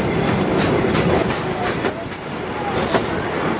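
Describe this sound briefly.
Vintage passenger train running, heard from on board: a steady rumble of wheels on the track with a clickety-clack over the rail joints.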